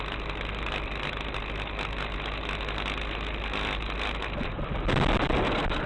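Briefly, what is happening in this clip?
Loud, steady rumble and wind noise of a moving vehicle.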